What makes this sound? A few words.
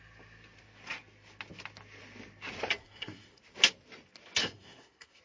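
knocks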